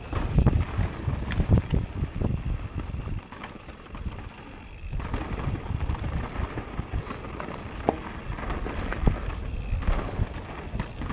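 Downhill mountain bike riding down a dirt trail, heard from a handlebar-mounted action camera: wind buffeting the microphone and tyres rumbling over the ground, with frequent clicks and rattles from the bike. It goes briefly quieter about three and a half seconds in.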